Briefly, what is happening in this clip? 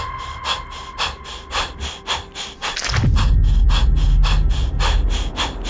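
Cinematic soundtrack.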